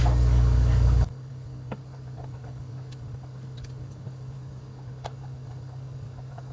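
A loud low hum with a voice over it cuts off suddenly about half a second in. What follows is a faint steady hum and a few light clicks and knocks as an empty glass aquarium tank is shifted and turned by hand.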